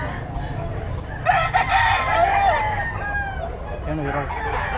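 A rooster crows once, about one and a half seconds in, a wavering call lasting about a second and a half. Another crow begins near the end, over a steady low background rumble.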